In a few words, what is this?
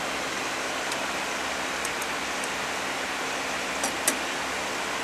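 fan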